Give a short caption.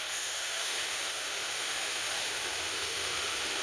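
Freshly rebuilt 2.0-litre Ford Pinto four-cylinder engine running on its automatic choke and being revved.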